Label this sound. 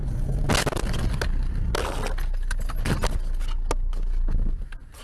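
car crash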